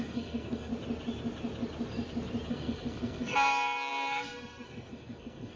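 Diesel locomotive running with a fast, even throb. About three seconds in it sounds one loud horn blast lasting about a second, then the throb carries on more quietly.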